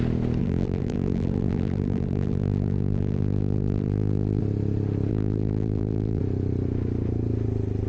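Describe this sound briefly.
Yamaha R15M's single-cylinder engine running through an SC Project aftermarket exhaust while riding.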